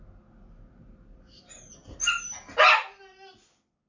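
A dog barking twice, about two seconds in, the second bark louder.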